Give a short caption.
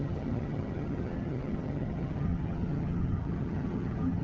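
Inside a Scania Castrosua New City articulated bus with a compressed-natural-gas engine and ZF Ecolife automatic gearbox.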